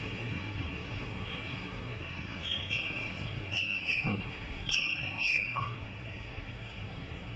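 Street traffic hum, with a bird calling about two and a half seconds in: some six sharp, falling chirps, mostly in pairs, over about three seconds.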